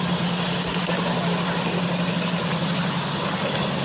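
Ride-on miniature train running along its track, heard from a passenger car: a steady low drone with a few sharp clicks about a second in.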